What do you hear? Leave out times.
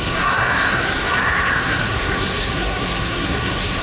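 Crows cawing over and over, harsh calls coming in runs of several with short pauses between the runs.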